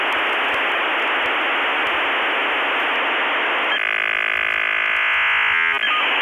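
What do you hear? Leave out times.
Radio-like static hiss, narrow in range, like sound through a radio or phone.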